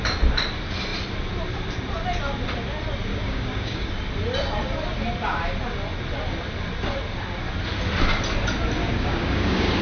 嘉義第一名火雞肉飯, 前金區Kaohsiung City - Turkey rice restaurant
Turkey rice restaurant, Traffic sound, birds sound
Binaural recordings, Sony PCM D100+ Soundman OKM II